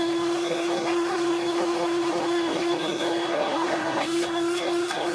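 Hoover S1248 Portapower 800 handheld vacuum cleaner running at full speed, a steady loud motor whine over rushing air, with a few light clicks near the end. The motor sounds healthy: not quiet, but not overly noisy.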